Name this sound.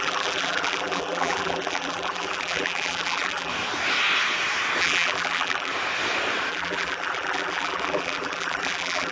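jet engine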